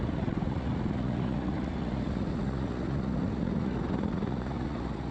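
Heavy transport helicopter overhead: a steady, fast beat of rotor blades over continuous engine noise.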